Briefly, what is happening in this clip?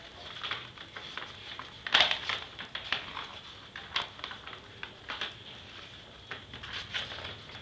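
Sheets of paper rustling and crinkling as they are handled and folded by hand, in short irregular rustles.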